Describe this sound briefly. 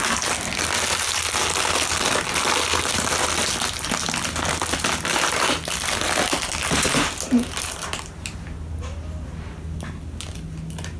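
Shiny plastic wrapping being crinkled and torn open by hand.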